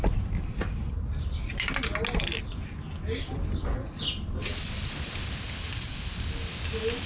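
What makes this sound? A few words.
spray can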